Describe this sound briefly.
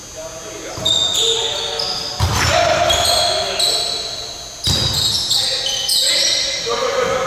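A volleyball being played in a rally: about ten sharp smacks at irregular intervals as the ball is hit and strikes the hardwood floor, each echoing in a large hall.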